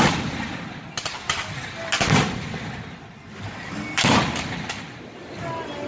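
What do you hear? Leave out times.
Aerial fireworks going off.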